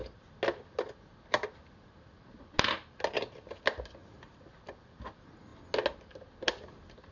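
AA batteries being pressed and fitted into the plastic battery compartment of a Nerf Modulus ECS-10 blaster: scattered sharp clicks and taps, the loudest about two and a half seconds in.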